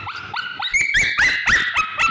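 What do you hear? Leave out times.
Male Bichon Frise whimpering and screaming in quick, high-pitched cries while ointment is applied to his scabies-sore tail.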